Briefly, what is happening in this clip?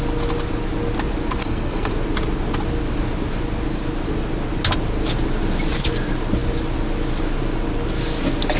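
Steady low hum of an idling vehicle, with scattered small clicks and taps of handling noise.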